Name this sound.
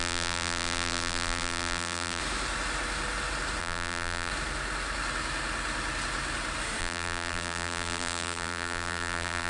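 truck engine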